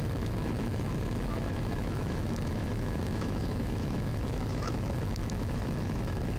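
Steady, loud cabin noise of a jet airliner climbing after takeoff: the turbofan engine's drone and rushing airflow heard from inside the cabin, heaviest in the low range, with faint steady tones above.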